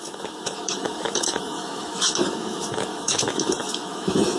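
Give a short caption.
Metal tool clicking and scraping on the shaft seal of a hydronic circulator pump as the old seal parts are pried out.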